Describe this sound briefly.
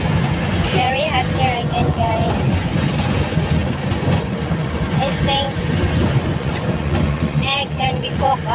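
Steady drone of a vehicle engine and road noise.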